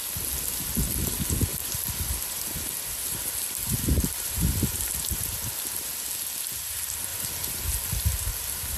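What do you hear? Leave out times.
Stirring in a cooking pot.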